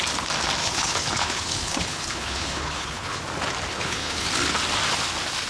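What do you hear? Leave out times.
Cars driving up and pulling in, engines running under a rushing tyre noise.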